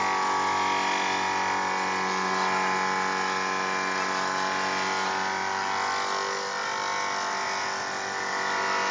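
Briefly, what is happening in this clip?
A motor-driven machine running steadily, a constant hum made of several steady tones.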